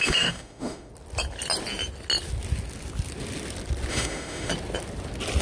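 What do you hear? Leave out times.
Glass bottles clinking against each other inside a plastic rubbish bag carried while walking.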